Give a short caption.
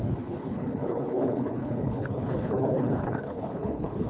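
Large swept-wing, multi-engine jet aircraft flying overhead.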